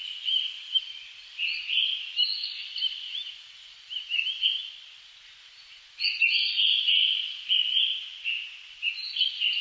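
Small birds chirping and calling in quick, overlapping high notes, busier and louder from about six seconds in.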